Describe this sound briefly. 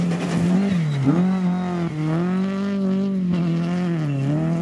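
Rally car engine running hard at high revs on a gravel stage, its pitch dropping briefly and climbing back again several times.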